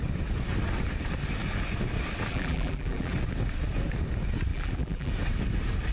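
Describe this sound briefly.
Mountain bike running fast down a dirt trail, heard from a camera on the handlebars: a steady rumble of wind on the microphone mixed with the tyres and bike rattling over the dirt.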